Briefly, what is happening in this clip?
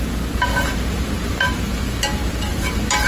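Stir-fry sizzling gently in a pan over lowered heat.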